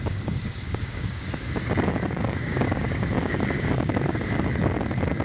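Wind buffeting the microphone of a bicycle-mounted camera riding on a rain-soaked road, with tyre hiss, water spray and small crackles from the wet surface. It gets louder about two seconds in.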